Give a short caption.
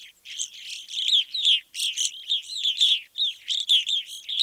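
Evening grosbeaks calling.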